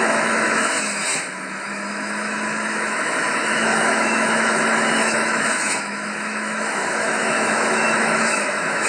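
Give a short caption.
Breville 510XL juice fountain's electric motor and spinning cutting disc running with a loud, steady whir.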